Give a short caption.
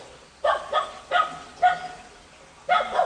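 Young Jindo dog barking in quick runs of three to six sharp barks.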